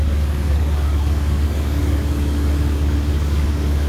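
Cessna light aircraft's engine and propeller heard inside the cabin in cruise flight: a loud, steady drone with a deep hum and an even rush of air noise.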